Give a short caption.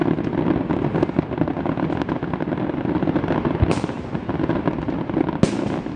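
Fireworks display: a continuous barrage of rapid bangs and crackling from bursting shells.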